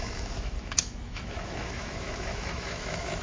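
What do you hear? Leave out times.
Märklin Z-scale V36 diesel model locomotive running along the track: a steady whir of its small motor and gears.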